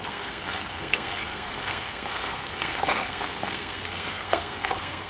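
Chicken pieces sizzling in oil and their own juices in a nonstick pan after about ten minutes' covered cooking, stirred with a wooden spatula: a steady sizzle with a few light scrapes and ticks.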